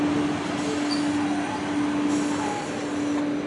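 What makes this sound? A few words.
freight train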